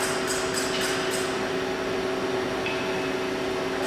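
Three-coordinate CNC deep hole drilling machine running: a steady hum over mechanical noise, with a rhythmic high ticking of about four a second that fades out about one and a half seconds in.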